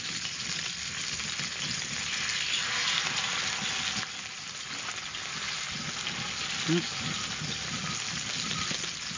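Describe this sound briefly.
Indian mackerel shallow-frying in hot oil in an iron pan.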